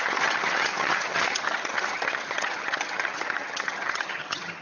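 Audience and teammates applauding, a dense run of hand claps that dies away near the end.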